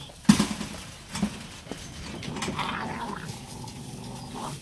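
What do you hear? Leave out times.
A litter of puppies play-fighting in dry leaves.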